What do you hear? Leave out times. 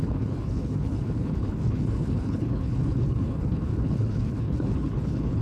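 Steady low rumble inside the cabin of a Boeing 737-700 in flight: CFM56-7B engine and airflow noise heard from a window seat.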